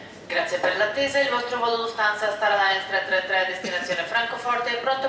Terminal, Viale Galileo Galilei, Venezia VE, Italia - Venice Marco Polo
Venice Marco Polo Airport: flight announcement for Frankfurt.